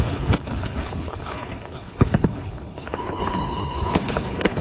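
Fireworks going off: a few scattered sharp bangs and cracks over a steady outdoor rumble, with a steady high tone lasting about a second just past the middle.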